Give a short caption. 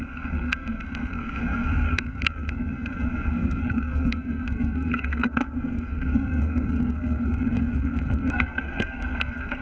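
Cyclocross bike rattling and rumbling over dirt path, cobbles and grass, picked up by a camera mounted on the bike, with frequent sharp clicks and knocks from the bike and wind on the microphone.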